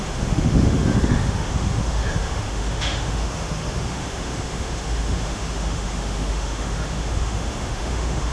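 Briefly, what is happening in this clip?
Steady outdoor city background noise: a low hum and hiss.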